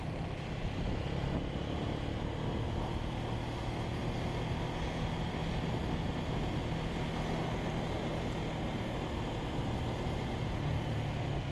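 Motorcycle engine running at low road speed, heard from the rider's seat with wind rushing over the microphone. The engine note eases off near the end as the throttle closes.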